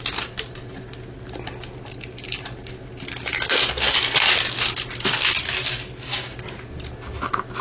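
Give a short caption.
Scattered clicks and short bursts of tearing and crinkling as the seal on a brand-new jar of aloe vera gel is picked at and torn off.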